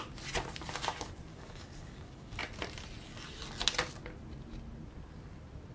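Thin plastic protective film crinkling as it is peeled off the back of a smartphone, in several short bursts during the first four seconds.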